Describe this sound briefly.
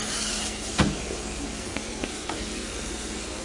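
Carpet pre-spray hissing from a pressurized spray wand in repeated bursts as the enzyme stain solution is misted over the carpet, with a steady low hum of equipment underneath and a few light clicks.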